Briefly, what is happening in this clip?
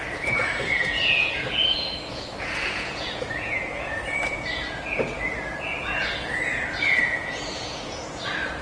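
Eurasian magpies calling.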